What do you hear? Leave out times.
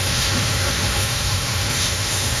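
Onion, garlic, chili and chicken bouillon cubes frying in hot oil in a wok, sizzling steadily as a silicone spatula stirs them.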